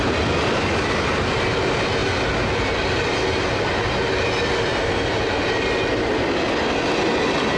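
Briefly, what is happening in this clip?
Freight train rolling past close by: a loud, steady clatter of steel wheels on the rails, with a faint squeal of the wheels on the rails mixed in.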